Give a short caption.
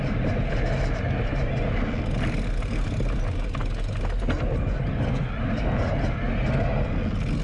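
Wind buffeting the microphone of a bike-mounted action camera while riding an electric mountain bike, mixed with the rumble of knobby fat tyres rolling over a dirt trail, steady throughout.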